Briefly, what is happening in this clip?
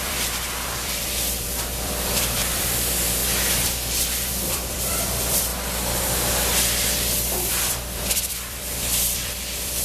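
Compressed-air blow gun hissing in repeated bursts as styrene sheets are blown clean, over a steady low hum of shop machinery.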